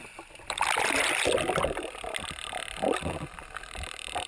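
Sea water splashing and gurgling around a camera held at the surface, with a loud rush of bubbling about a second in as the camera goes under, then muffled underwater sloshing.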